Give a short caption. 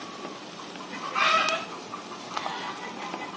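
Chickens clucking.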